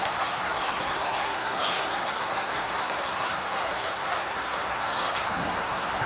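Steady outdoor background noise, with a few faint, short high chirps and light clicks.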